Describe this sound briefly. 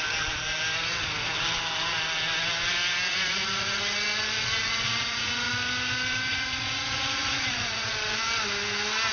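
IAME Leopard 125cc two-stroke kart engine at racing speed, heard onboard.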